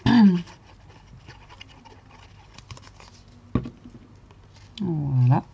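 A person coughing twice right at the start, then faint paper-handling ticks as a paper square is pressed onto a small card box, and a short bit of voice near the end.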